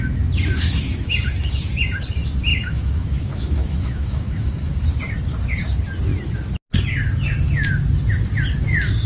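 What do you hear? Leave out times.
A steady, evenly pulsing high insect trill, with runs of short, downward-sliding chirps from small birds over it and a low rumble underneath.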